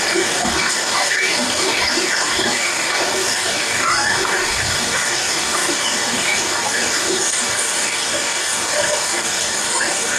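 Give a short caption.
Soap extruder running: its electric motor and screw barrel whirring steadily.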